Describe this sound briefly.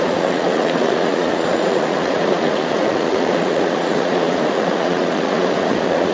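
Mountain river water rushing steadily over a shallow, stony riffle.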